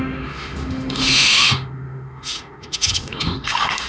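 Water splashing as a hooked snook thrashes at the surface, the splashing strongest in the last second, over a steady low hum.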